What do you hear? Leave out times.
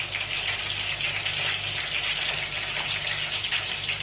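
Chicken-topped bread slices deep-frying in hot oil: a steady crackling sizzle.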